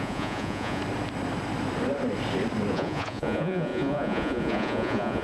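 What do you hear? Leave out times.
Indistinct talking in the background, too muddled to make out words, over a steady low electrical hum and a faint steady high whine.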